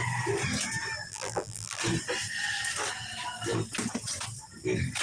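A rooster crowing and chickens clucking, with a shovel repeatedly scraping and scooping through dirt and manure.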